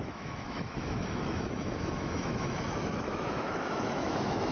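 Boeing 757 twin jet engines running during a low pass, a dense rushing noise that slowly grows louder, with a faint whine rising gently in pitch.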